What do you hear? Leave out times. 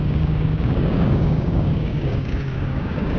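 Wind rush and trail noise on a GoPro's microphone during a fast trail descent.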